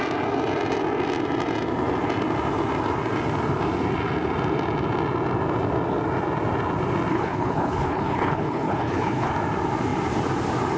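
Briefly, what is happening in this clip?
Twin jet engines of an F/A-18 running loud and steady through a slow, gear-down pass, with a slowly sweeping, phasing whoosh as the jet moves across the sky.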